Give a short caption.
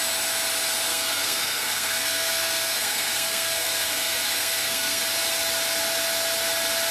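Wet/dry vacuum cleaner running steadily, with a held motor whine over the rush of air, pulling the wrap film down tight over a steering-wheel part.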